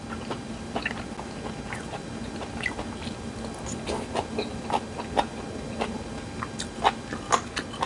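A man chewing and eating close to a clip-on microphone, with mouth smacks and scattered small clicks of a metal spoon and chopsticks against ceramic bowls.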